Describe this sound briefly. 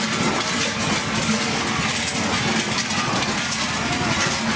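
Krampus costume cowbells clanging in a dense, continuous clatter as a procession of Krampus figures passes, over a steady running engine and crowd noise.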